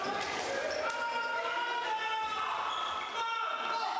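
Sounds of an indoor floorball game echoing in a sports hall: sports shoes squeaking on the hall floor, mixed with players' voices calling out.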